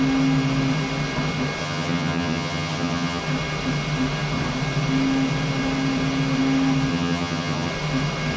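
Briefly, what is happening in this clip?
Flashforge Adventurer 5M Pro 3D printer running.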